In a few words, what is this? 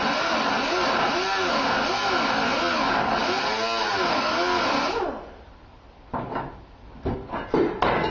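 power tool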